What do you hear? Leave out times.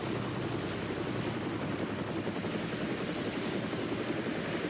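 Piasecki H-16 tandem-rotor helicopter in flight.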